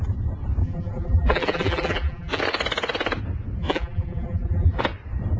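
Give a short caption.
Automatic gunfire laid down as covering fire for an infantry advance.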